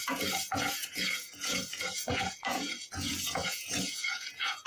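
A spatula stirring red rice grains as they dry-roast in a granite-coated frying pan: quick, irregular scraping strokes with the grains rattling across the pan surface.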